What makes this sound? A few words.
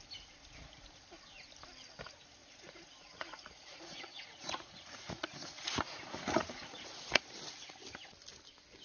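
wooden sticks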